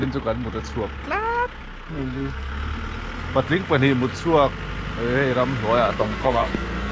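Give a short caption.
Men's voices talking.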